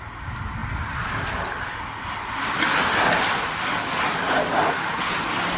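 A bunch of racing bicycles passing close by: tyres hissing on the tarmac and freewheels ticking, growing louder from about half a second in and louder again about halfway through as the main group draws level.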